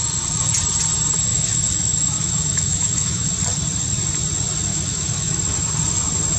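Steady forest ambience: a continuous high insect drone over a low rumble, with a few faint clicks.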